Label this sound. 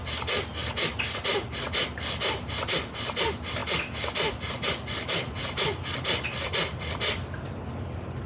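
breathing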